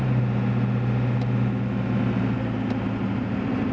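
In-cab sound of a Ford F350's 7.3 Powerstroke turbo-diesel V8 running at road speed, mixed with the hum of 315/75R16 Mickey Thompson Deegan 38 mud tires: a steady drone with low engine tones. The engine note shifts about three seconds in.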